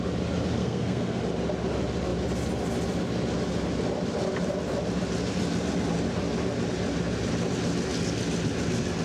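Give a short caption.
NOHAB-built DSB MY class diesel-electric locomotive MY 1101, its GM EMD 567 V16 two-stroke diesel running steadily under load while pulling the train, heard from the coach behind.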